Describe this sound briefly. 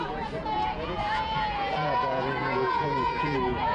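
Many overlapping voices of players and spectators calling out and chattering across a softball field, none of it clear speech.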